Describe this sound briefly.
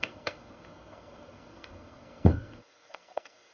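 Table knife cutting a sandwich on a granite countertop.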